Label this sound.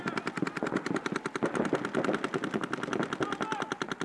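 paintball marker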